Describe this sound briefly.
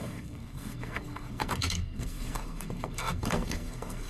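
Cardboard box being handled: scattered scrapes, taps and rustles of the flaps and packaging.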